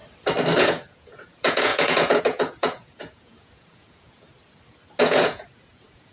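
Plastic lamp heads of a Lithonia exit sign and emergency light combo being swivelled by hand, clicking and rattling in several short bursts, the longest a run of rapid clicks about one and a half seconds in.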